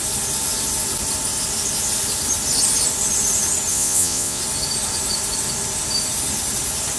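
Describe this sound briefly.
Piezoelectric ultrasonic irrigation tip running in a resin block's root canal, used to loosen and flush out a broken file fragment.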